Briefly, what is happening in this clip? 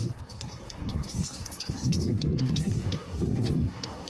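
Wind buffeting a phone microphone in uneven gusts while riding a bicycle, with a run of light, irregular clicks and rattles from the bike.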